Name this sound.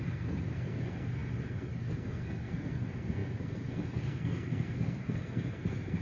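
freight train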